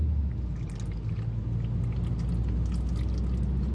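Drinking from an aluminium can: faint liquid sounds and swallows over the steady low rumble of a car cabin.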